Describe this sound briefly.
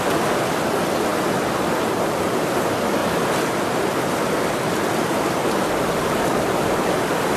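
The Ursul, a fast mountain river, rushing over its bed: a steady, even noise of running water that never lets up.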